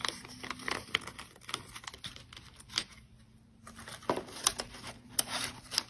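Paper banknotes and a laminated plastic cash envelope rustling and crinkling as bills are handled and tucked in, with many light clicks and taps. The handling pauses briefly about halfway through.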